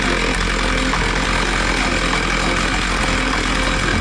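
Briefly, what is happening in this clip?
Two-stroke Stihl MS461 chainsaw in a Granberg Alaskan chainsaw mill, cutting into an ash log, its engine pitch wavering under load.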